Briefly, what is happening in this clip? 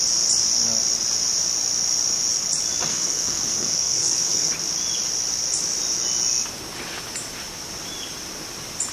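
Tropical forest insects keep up a steady high-pitched drone.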